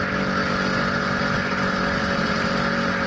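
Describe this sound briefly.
Lambretta SX200 scooter's single-cylinder two-stroke engine running at a steady cruising speed while ridden, with rushing air over it.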